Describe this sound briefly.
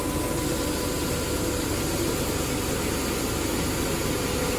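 Triple-screw plastic compounding extrusion line and its strand pelletizer running, a steady machine drone with a constant hum.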